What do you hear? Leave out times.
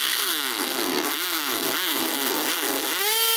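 Reaim 500 W corded hammer drill boring a masonry bit into a cast-concrete paver, its motor whine repeatedly sagging and recovering in pitch under load.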